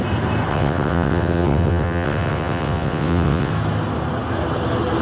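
Steady road traffic noise with a vehicle engine running, its low hum growing stronger partway through.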